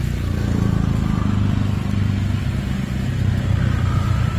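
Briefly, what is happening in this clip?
A motor running steadily with a low, even rumble.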